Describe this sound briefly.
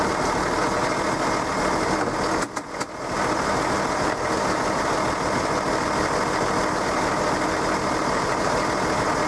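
Deutz-Fahr tractor's diesel engine running steadily, heard from the cab.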